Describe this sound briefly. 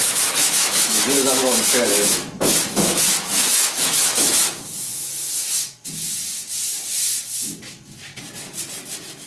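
Hand block-sanding body filler on a steel truck cab panel, the sandpaper rasping in quick back-and-forth strokes with a few short pauses.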